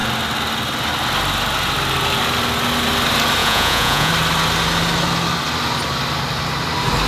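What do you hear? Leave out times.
SUV engine running and tyres rolling as the vehicle drives slowly in and pulls up, the engine note stepping between pitches.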